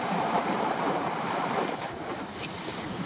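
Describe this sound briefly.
Wind rushing over the microphone of a camera on a paraglider in flight.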